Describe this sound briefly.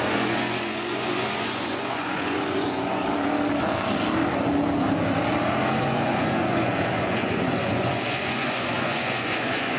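A field of eight-cylinder stock-class race cars running hard around a dirt oval, their engines blending into a steady loud drone. The engine pitch rises and falls as cars pass, most plainly past the two-thirds mark.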